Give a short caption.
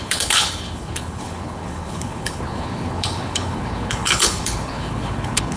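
Ratchet wrench clicking in short runs as intake manifold bolts are tightened, with scattered clicks and taps of metal tools.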